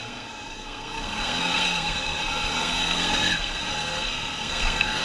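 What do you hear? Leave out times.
Utility ATV engine running and revving under the rider, its pitch rising and falling with the throttle, among other quad and dirt bike engines.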